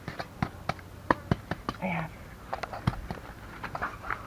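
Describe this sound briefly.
A knife and a thin rod digging and scraping through a bed of wood ash and charcoal to uncover food buried in the embers, with scattered sharp clicks and crunches.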